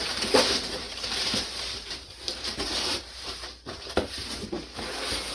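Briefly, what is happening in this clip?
Cardboard boxes and clothing being handled: ongoing rustling and crinkling with a few light knocks.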